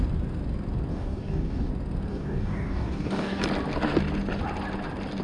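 Mountain bike riding along a street: a steady low rumble of tyres and wind, with a short rattle of the bike about three and a half seconds in.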